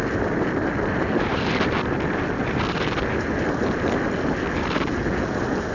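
Steady rolling rumble of a dog-drawn rig moving along the trail behind the team, with wind on the microphone.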